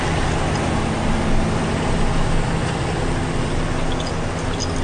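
Dodge Ram pickup truck's engine idling steadily.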